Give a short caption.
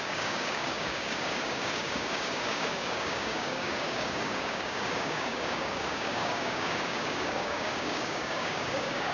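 Steady wash of splashing from swimmers doing lengths in an indoor pool, with no single stroke standing out.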